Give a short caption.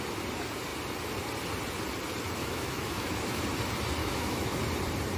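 Sea surf breaking and washing through the shallows.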